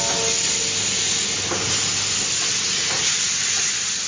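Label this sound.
steam locomotive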